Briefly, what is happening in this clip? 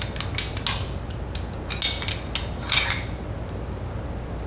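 Metal camera mounting plates being handled: a Ronin-M dovetail plate and a CineMilled Quick Switch plate knocking, clicking and scraping against each other.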